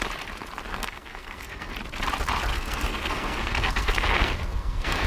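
Mountain bike rolling fast down a snowy dirt trail, heard from a bike- or rider-mounted action camera: tyre roar over snow and ground, rattling of the bike and wind rumbling on the microphone. The rumble grows louder about two seconds in as the bike picks up speed.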